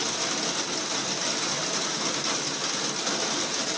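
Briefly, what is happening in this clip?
Heavy rain falling on a roof, heard from inside the room beneath it: a dense, even patter of countless drops with no let-up.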